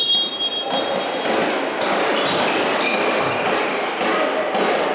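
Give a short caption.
Indoor volleyball play in an echoing sports hall: a volleyball being struck and bounced again and again, short squeaks of shoes on the court, and players calling out.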